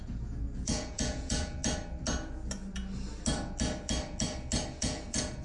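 Steel claw hammer tapping a pin punch to drive out the pad retaining pin of a 2001 Mercedes ML430's front brake caliper. The taps come about three a second as sharp, ringing metal knocks, starting about half a second in, with a short pause midway.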